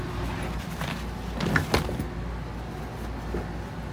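Plastic bags of packed clothes rustling as they are handled, with a few short light knocks, over a steady low hum.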